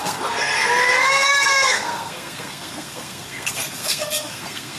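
A rooster crowing: one long call that rises and falls in pitch and ends about two seconds in. A few light clicks follow near the end.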